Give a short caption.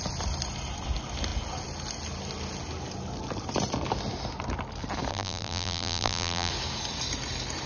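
Loose bird seed poured from a bag into a tube bird feeder: a steady hiss of streaming seed with scattered small ticks of seeds striking the feeder.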